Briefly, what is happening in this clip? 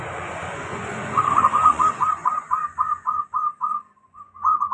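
Perkutut (zebra dove) cooing.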